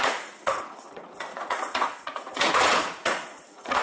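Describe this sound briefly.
A showdown rally: the rattling showdown ball clattering along the wooden table and being struck back and forth by the bats, with repeated sharp, rattly hits against the bats and the table's side walls.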